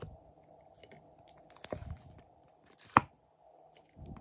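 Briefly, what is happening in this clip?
Sticky, crackling squishes and peeling sounds as purple heart-shaped pieces are pulled out of a silicone mould and squeezed into slime.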